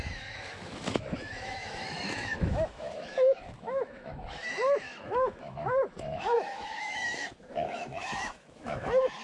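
A hog squealing in long wavering cries while dogs bay at it, with short barks about twice a second from about three seconds in, over crackling brush.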